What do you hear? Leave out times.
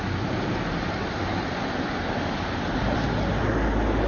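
Steady rush of road noise as a pack of racing bicycles passes.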